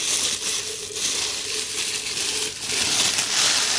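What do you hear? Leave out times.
Cardboard shoe box handled with two sharp knocks early on as the lid comes off.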